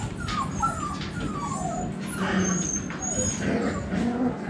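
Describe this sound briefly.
Phu Quoc Ridgeback puppies whimpering.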